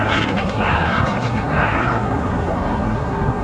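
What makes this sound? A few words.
crow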